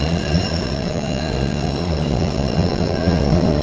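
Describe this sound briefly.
SEPTA Market-Frankford Line subway trains.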